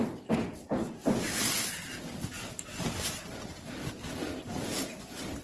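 Woven plastic cement sack rustling and crinkling as it is handled and lifted, with a string of short scrapes and knocks.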